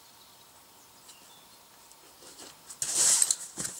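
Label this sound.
climber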